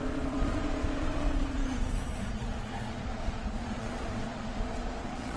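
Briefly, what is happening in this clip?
A BMW E46 race car's straight-six engine, heard from inside the cabin, running hard in fourth gear.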